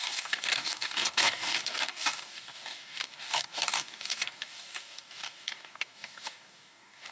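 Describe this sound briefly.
Plastic Lunchable package being handled and opened.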